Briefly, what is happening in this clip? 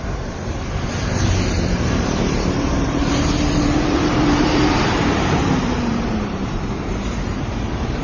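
Road traffic passing, with trucks and cars going by one after another and their engines droning.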